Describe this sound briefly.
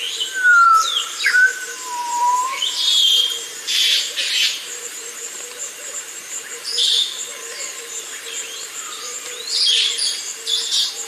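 Parrots calling: clear whistles that glide down in pitch, mixed with harsh screeching calls. A faint steady high buzz runs underneath.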